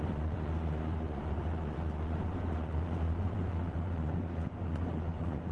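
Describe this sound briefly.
Inside the cab of a Dodge 2500 pickup with a 12-valve Cummins 5.9 L inline-six turbodiesel, the engine drones steadily under load while towing a heavy bulldozer on the highway, with tyre and road noise.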